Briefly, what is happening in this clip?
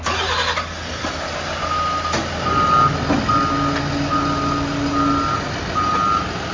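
Doosan D140S-7 diesel forklift engine running while the forklift drives.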